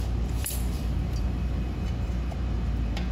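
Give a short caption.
Scattered short clicks and taps of a black metal clothes rack's parts being handled during assembly, with plastic end caps fitted on the tubes and a leg set down on tile, over a low steady hum.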